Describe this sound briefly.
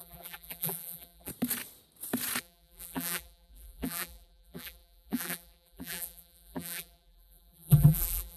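Fixed-blade bushcraft knife chopping into wood.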